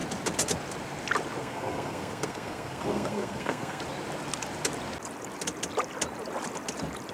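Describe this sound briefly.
Kayak paddling on calm water: the paddle blades dip in with irregular small splashes and drips over a steady wash of water along the hull.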